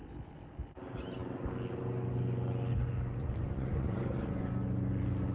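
A steady, even engine drone that starts abruptly about half a second in.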